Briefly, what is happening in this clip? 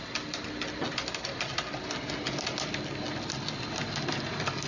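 N gauge model trains running on track: a steady high-pitched motor whine with many fine clicks of wheels over rail joints.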